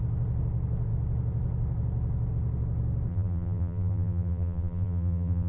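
Peterbilt semi truck's diesel engine running steadily at highway cruise, heard inside the cab as a constant low drone with road noise.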